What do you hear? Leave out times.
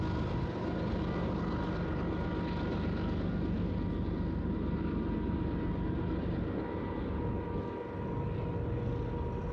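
A BNSF freight train rumbling away from the crossing after passing.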